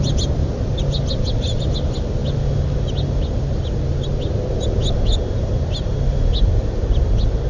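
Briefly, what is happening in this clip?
Small birds chirping in quick runs of short, high calls, over a low scratching and rumbling noise from a bird's feet on the camera's tripod.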